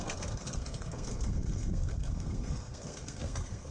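Hard plastic wheels of a child's ride-on tricycle rumbling and rattling over concrete, loudest a little before halfway and then fading as the trike rolls away.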